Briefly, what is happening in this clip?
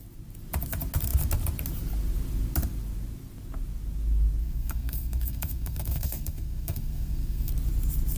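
Typing on a computer keyboard.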